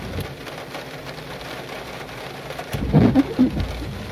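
Steady rain falling on the car, heard from inside it. About three seconds in comes a short, low cooing call, typical of a pigeon or dove.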